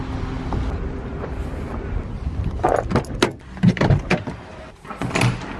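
A steady low rumble for the first couple of seconds, then a quick run of sharp clicks and knocks about three seconds in: keys jangling and a door being handled.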